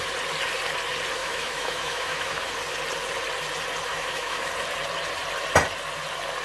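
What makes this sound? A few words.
frying food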